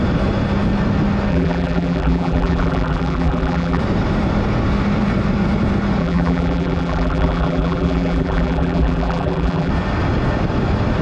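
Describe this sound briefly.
Adventure motorcycle riding on a dirt road: the engine running steadily under way, its tone wavering a little, under a constant rushing noise.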